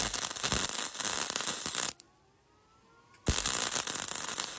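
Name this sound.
welder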